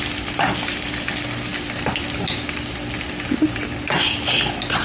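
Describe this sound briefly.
Bluegill pieces pan-frying in hot oil in a skillet: a steady, quiet sizzle with scattered crackles and pops.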